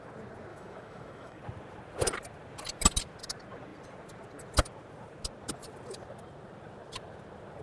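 Metal clicks and knocks of a WATERAX B2X pump end and its clamp being fitted by hand onto the fire pump's drive assembly: several sharp, separate clinks, the loudest about three seconds in, over a steady low background hum.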